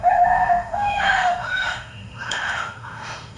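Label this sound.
rooster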